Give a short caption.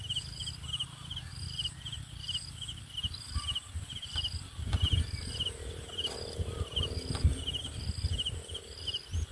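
Outdoor ambience.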